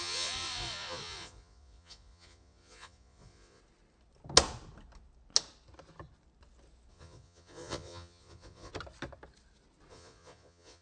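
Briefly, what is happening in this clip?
Parts and tools being handled during a car shifter job.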